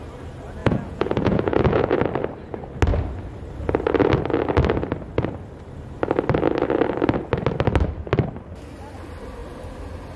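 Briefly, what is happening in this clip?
Large aerial fireworks display.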